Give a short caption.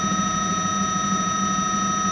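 Helicopter turbine engine noise heard from the cabin: a steady drone with several steady high whining tones over a hiss.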